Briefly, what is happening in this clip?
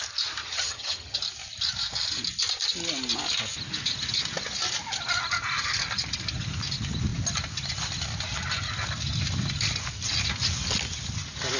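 Bicycle rolling on bare steel wheel rims with the tyres removed, over dry grass and dirt: a continuous, irregular clicking rattle from the rims and frame.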